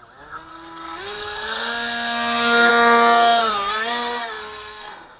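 Model plane's motor and propeller spinning up into a steady whine, dipping briefly and rising again, then winding down near the end.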